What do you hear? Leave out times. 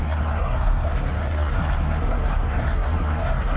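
The three-cylinder 2.4-litre diesel engine of a 1959 Fordson Dexta tractor, running steadily with a strong low hum as the tractor pulls a two-furrow mounted plough.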